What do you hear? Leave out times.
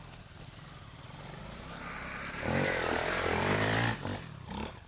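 Quad ATV engine running and revving as it rides over dirt.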